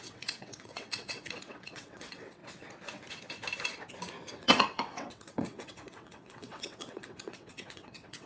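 Chopsticks clicking and scraping against porcelain plates and bowls during a meal of noodles, in many small irregular clicks, with one louder clatter about four and a half seconds in.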